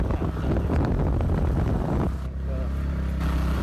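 Motorcycle running on the move, with heavy wind rush and buffeting on the microphone. A little past halfway the rush drops for about a second and a steady low engine hum comes through, then the rush returns.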